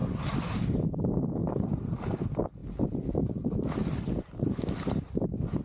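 Wind buffeting the action camera's microphone: a loud, unsteady rumble with four or five surges of hiss.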